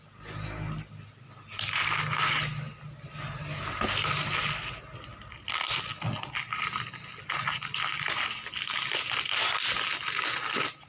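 Thin clear plastic wrap being pulled and torn off a comic book by hand, crinkling in irregular bursts, with one sharp crackle about halfway through.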